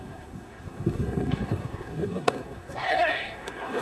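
A baseball pitch landing in the catcher's leather mitt with a single sharp pop about two and a half seconds in, followed half a second later by a short, high-pitched shouted call. Low spectator talk runs underneath before the pitch.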